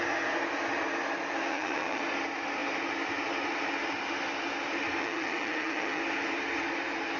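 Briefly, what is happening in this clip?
Handheld electric hair dryer running steadily at close range, blowing a small dog's damp fur dry.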